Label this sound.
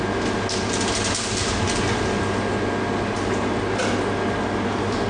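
dog life vest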